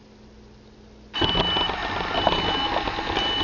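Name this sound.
backup alarm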